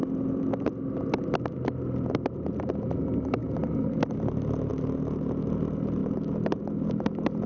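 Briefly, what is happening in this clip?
Motorcycle engine running under way, its pitch rising and falling with the throttle through the bends. Wind noise and frequent sharp ticks of sleet striking the camera run throughout.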